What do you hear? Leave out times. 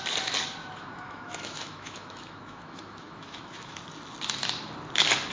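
Farmyard ambience: a steady outdoor hiss with occasional faint honks and calls from domestic geese and Muscovy ducks.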